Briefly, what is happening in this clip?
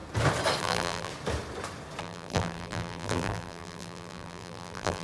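Garbage truck with a Curotto-Can automated arm handling a trash cart.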